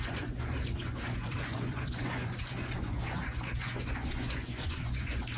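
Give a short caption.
A litter of nearly four-week-old puppies lapping and smacking at their first meal in a stainless steel saucer dish: faint, irregular wet licking and clicking, over a low steady hum.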